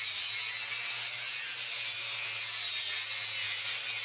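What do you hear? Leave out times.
Angle grinder with a thin cut-off disc cutting the copper windings off one side of an electric motor stator. The grinding runs without a break, its high whine wavering up and down in pitch as the disc bites.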